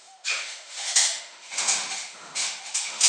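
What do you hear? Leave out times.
A rag tug toy swished and dragged across a concrete floor in about a dozen short, irregular scraping sweeps, with a Malinois puppy scrabbling after it.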